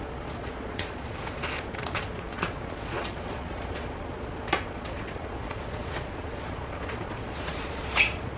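Scattered light clicks, taps and rustles of hands handling a rod tube case and its packaging, with one sharper click about eight seconds in.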